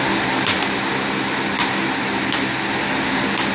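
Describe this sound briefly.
Steady room noise, a hum and hiss like a fan running, with about nine small, sharp clicks and taps scattered through it.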